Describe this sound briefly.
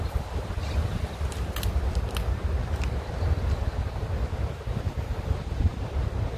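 Wind rumbling on the microphone throughout.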